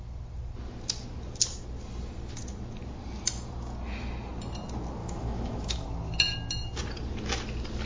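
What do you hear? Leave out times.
Tableware at a meal: scattered light clicks and taps of chopsticks on porcelain bowls.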